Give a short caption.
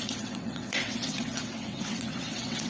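Hand masher pressing boiled vegetables in a bowl: soft squishing with a few sharp knocks of the masher against the bowl.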